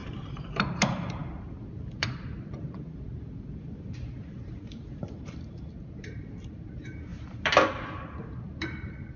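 Metal clinks and knocks from fitting collet-closer parts, the draw tube and then the linkage arm, onto a lathe headstock. There are six sharp clicks spread through, the loudest about seven and a half seconds in, over a low steady hum.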